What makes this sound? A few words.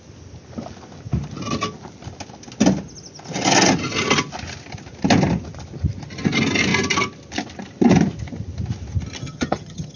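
knocks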